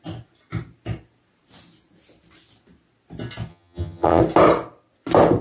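Cherry tomatoes being dropped by hand into an enamel casserole dish: a few light knocks in the first second, then louder knocks and thuds near the end.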